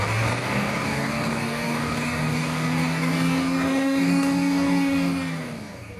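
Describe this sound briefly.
1986 International T444 7.3-litre diesel V8 running steadily.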